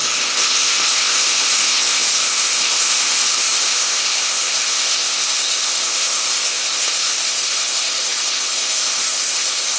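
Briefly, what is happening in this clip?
A StoneTermite rock-drilling rig running, heard close to its body: a loud, steady mechanical noise that does not change.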